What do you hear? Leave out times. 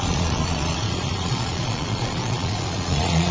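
Diesel engines of a Kubota DC-60 rice combine harvester and a farm tractor running steadily as the machines drive off. Late on come two sharp knocks and one brief high-pitched tone.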